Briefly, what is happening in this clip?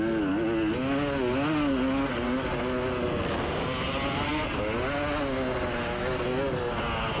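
Two-stroke KTM 250 SX dirt bike engine being ridden hard.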